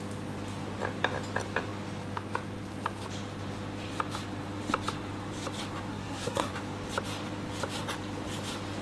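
Chef's knife dicing eggplant strips on a plastic cutting board: a run of irregular knife taps against the board, starting about a second in, over a steady low hum.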